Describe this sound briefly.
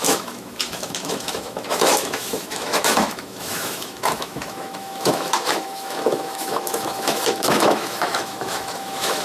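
Large cardboard solar-panel shipping box being handled and opened: scattered knocks, scrapes and rustles of cardboard and plastic wrap.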